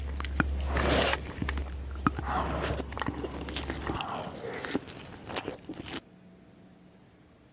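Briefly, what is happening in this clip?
Close-miked eating sounds of someone eating spicy schezwan noodles.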